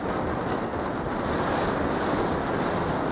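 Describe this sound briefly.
Steady rushing noise of wind buffeting the camera's microphone on open water, with no clear tones or knocks.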